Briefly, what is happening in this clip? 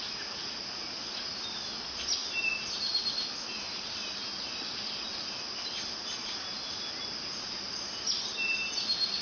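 Steady high-pitched insect trill.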